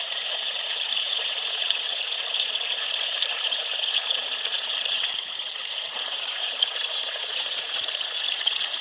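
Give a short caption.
Surface water on river ice draining steadily down an ice-fishing hole, a continuous trickling, gurgling rush as it is sucked under the ice.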